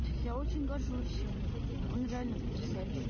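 A woman talking in her own voice, not voiced over, over a steady low rumble of outdoor background noise.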